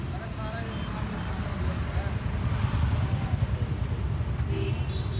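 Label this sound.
traffic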